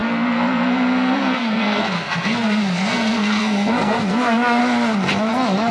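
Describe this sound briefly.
Engines of classic Lada saloon rally cars at high revs as they pass at speed, pitch rising through each gear and dropping at the changes, in several passes one after another.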